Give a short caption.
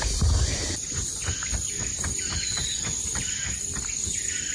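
Summer insects shrilling in the forest canopy.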